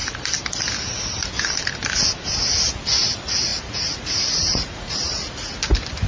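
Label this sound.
spray can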